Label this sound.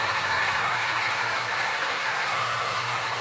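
motorcycle engine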